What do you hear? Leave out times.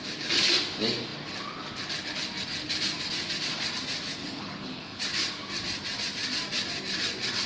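A stick rubbing and scraping against a door in quick, continuous strokes.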